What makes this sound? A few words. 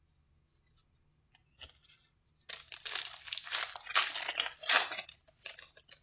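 card pack wrapper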